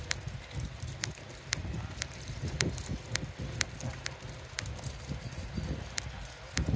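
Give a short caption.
Walking on a concrete sidewalk.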